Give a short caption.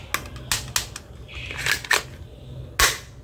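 Sharp plastic clicks and snaps of a toy Desert Eagle-style pistol's slide and trigger mechanism being worked by hand, often in pairs or quick clusters with short pauses between.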